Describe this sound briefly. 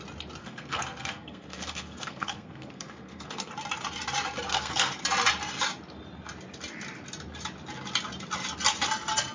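Labrador puppy lapping milk fast from a stainless steel bowl.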